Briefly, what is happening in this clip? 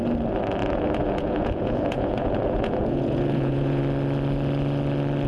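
1951 HW Alta-Jaguar's Jaguar straight-six running on track, heard from its open cockpit.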